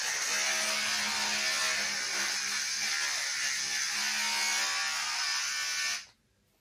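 Electric hair clippers buzzing steadily while being run through the hair, then switched off about six seconds in.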